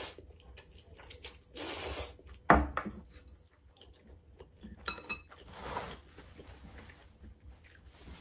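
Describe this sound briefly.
A person chewing and slurping spicy Samyang instant noodles.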